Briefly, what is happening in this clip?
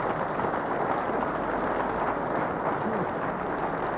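Studio audience applauding, a steady even clatter of many hands.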